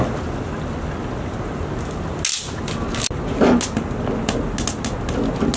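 Irregular sharp clicks and taps over a steady hiss. The loudest comes about two and a half seconds in, and they come thicker and quicker in the last couple of seconds.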